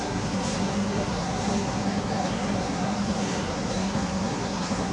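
Steady background hum and hiss of room noise, with a constant low hum and a fainter steady tone. A few faint soft ticks come through it.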